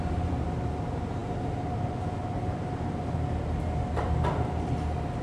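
Steady low hum with a thin steady whine above it, like a room's ventilation or machinery running; two short faint noises near the end.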